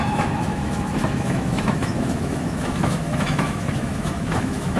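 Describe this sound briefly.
A passing train, with a steady low running noise and repeated clicks of the wheels over rail joints.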